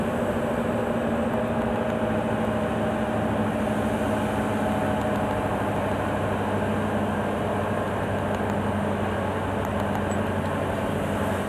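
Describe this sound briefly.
Scania 164L 580's 16-litre V8 diesel engine running steadily on a downhill run, heard from inside the cab.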